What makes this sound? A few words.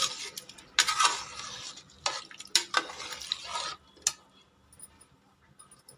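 pouring water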